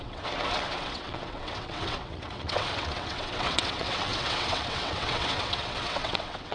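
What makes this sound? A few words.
rain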